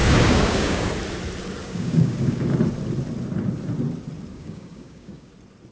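A thunderclap at the start, rolling into a low rumble that swells again about one and a half seconds in, over the hiss of rain, then fading away.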